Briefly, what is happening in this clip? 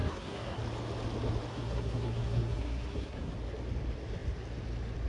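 Small mountain brook rushing and splashing over stones, a steady dense water noise.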